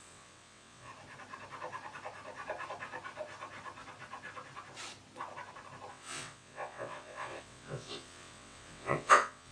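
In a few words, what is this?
pencil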